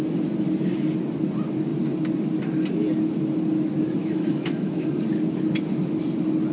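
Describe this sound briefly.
Steady hum inside the passenger cabin of an Airbus A330-300 taxiing in after landing, from its jet engines at low taxi power and the cabin air. It holds a constant low tone, with a few faint clicks.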